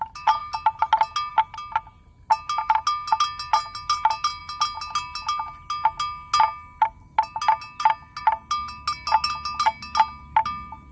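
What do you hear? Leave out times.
A metal bell worn on a water buffalo's neck clanks in irregular runs of quick strikes with short pauses between, ringing as the animal moves its head while grazing.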